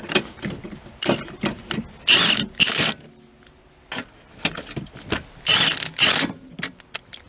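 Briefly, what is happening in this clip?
Hand tools working on metal fasteners in a car's engine bay: light metallic clicks and scrapes over a low rumble.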